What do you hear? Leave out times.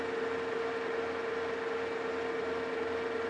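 Metal lathe running with the carriage on power feed, its tool taking a light pass that turns a taper on a steel shaft. A steady machine hum with a constant whine that does not change.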